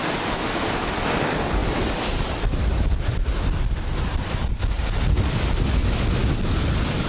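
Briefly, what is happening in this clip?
Rough Baltic Sea surf breaking on the shore and against wooden groynes, with heavy wind noise on the microphone. The sound is a loud, steady rush with no distinct events.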